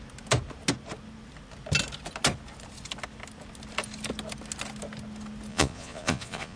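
Plastic clips of a dashboard trim panel snapping and clicking as the panel is pried loose with a pry tool: a string of sharp, irregular clicks, the loudest about five and a half seconds in, over a steady low hum.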